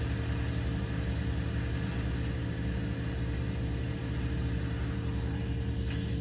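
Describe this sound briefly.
A pickup's engine idling steadily under a constant hiss of compressed air and water blowing out of the opened drain of a still-pressurised train-horn air tank.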